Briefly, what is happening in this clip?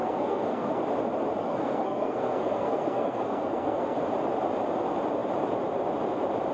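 Steady rushing roar of whitewater pouring over a rocky river drop and waterfall.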